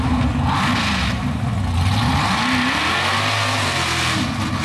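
Slime Time mud truck's engine revving hard as it charges through a mud pit, its pitch rising and falling with the throttle over a steady rush of noise.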